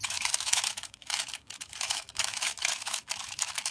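Square-1 twisty puzzle being turned quickly by hand: rapid clicking and clacking of its plastic layers and middle slice, in quick flurries with brief pauses between moves.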